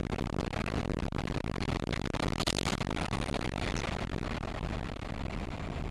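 Steady road, tyre and engine noise inside a moving car, picked up by a dash camera, with many small knocks and rattles running through it.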